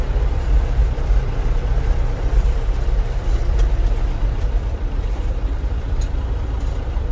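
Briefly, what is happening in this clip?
Motorhome's engine running with a low, steady rumble, heard from inside the cab while driving slowly and pulling into a parking bay.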